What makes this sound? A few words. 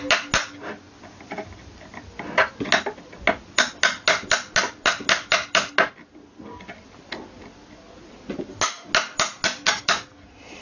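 screwdriver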